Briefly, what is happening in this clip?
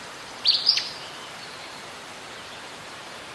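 Birds chirping.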